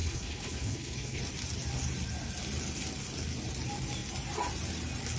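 Egg-and-potato fritters sizzling steadily in shallow hot oil in a kadai, with one small click near the end.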